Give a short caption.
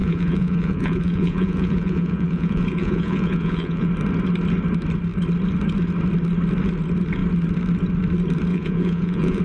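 Steady wind rush and road noise on a bicycle-mounted action camera riding along a road, with a constant low hum under it.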